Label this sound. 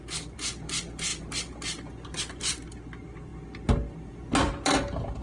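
knife sharpening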